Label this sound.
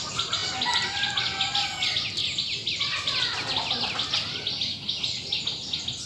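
animal chirping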